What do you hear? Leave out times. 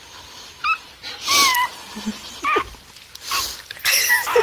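Young puppy whimpering in a series of short, high-pitched cries that rise and fall.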